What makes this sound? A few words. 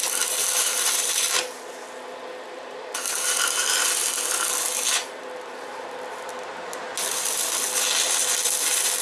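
arc welder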